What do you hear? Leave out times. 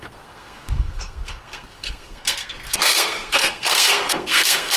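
Hands working on a ute's plastic front grille and winch cables: scattered clicks and knocks of plastic and metal being handled and fitted.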